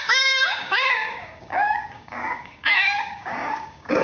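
A puppy whining in four short, high-pitched cries, each bending in pitch, about a second apart.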